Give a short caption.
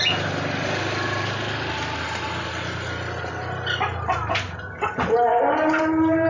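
A few short, high chirps from a caged domestic canary over a steady low hum.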